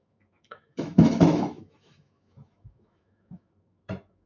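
A spoon and a plastic blender jar being handled: one loud clatter lasting under a second about a second in, a few soft knocks, and a short sharp knock near the end.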